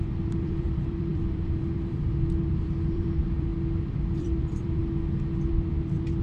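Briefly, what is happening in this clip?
Airliner cabin noise while the jet taxis on the ground: the engines at low power give a steady hum over a low rumble.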